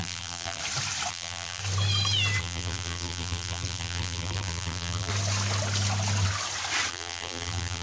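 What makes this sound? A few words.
running water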